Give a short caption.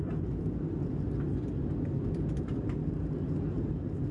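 Steady low-pitched roar of an airliner cabin in flight during the descent for landing: jet engine and airflow noise at an even level throughout.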